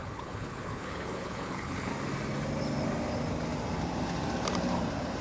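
Low, steady rumble of road traffic with a vehicle passing, swelling through the middle, with a few short sharp clicks near the end.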